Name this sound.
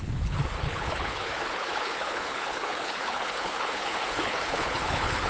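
water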